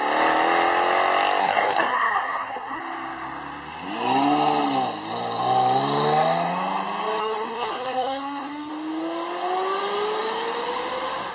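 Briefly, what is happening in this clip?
A string of performance cars accelerating hard past one after another, engines revving up through the gears, including a Mercedes C63 AMG's V8. The loudness swells as each car passes and dips between them.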